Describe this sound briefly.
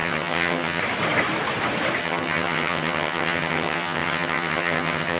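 Steady water noise: a dense, even hiss peppered with fine crackling ticks.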